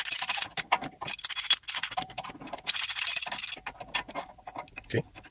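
Irregular light metallic clicks and clinks of a brake caliper piston wind-back tool being fitted by hand, its threaded body and adapter knocking against the caliper.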